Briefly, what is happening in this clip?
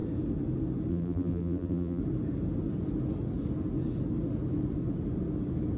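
Steady roar of airflow and CFM56 engines heard from inside the cabin of a Boeing 737-700 on its approach.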